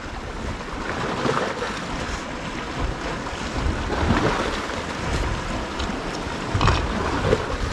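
Wind gusting on the microphone over the wash of sea waves.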